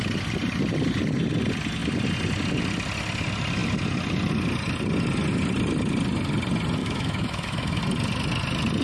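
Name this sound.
tractor engine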